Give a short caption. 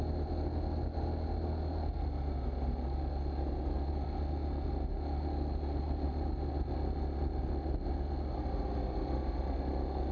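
Scooter cruising at a steady low speed: an even low hum with a thin, steady high whine above it, no revving or change in pace.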